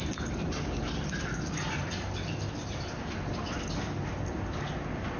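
Light scratching and rustling in quick, irregular bursts as a kitten bats at a swishing teaser toy on a tabletop, thinning out near the end.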